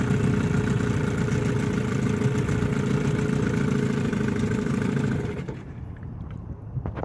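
1975 Evinrude 15 hp two-stroke outboard motor running steadily, then shut off a little past halfway, its sound dying away quickly. A few knocks follow near the end.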